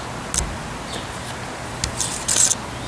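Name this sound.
click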